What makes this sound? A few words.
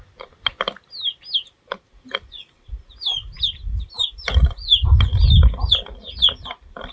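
chicken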